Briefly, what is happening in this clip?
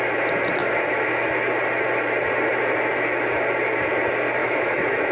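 Steady hiss of static from a CB radio's speaker, with a low hum under it, as the radio receives an open channel.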